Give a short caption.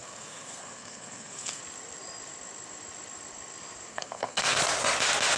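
Insects keep up a steady high drone.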